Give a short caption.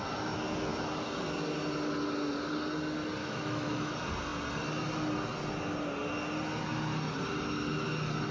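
Royal commercial upright vacuum cleaner running as it is pushed over carpet in a pre-vacuum before cleaning, a steady motor hum whose pitch wavers slightly as the load changes.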